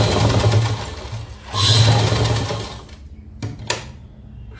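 Sewing machine stitching through layered cotton strips in two short runs of about a second each, with the needle ticking rapidly over the drive's hum. A couple of clicks follow near the end as the work is pulled out from under the needle.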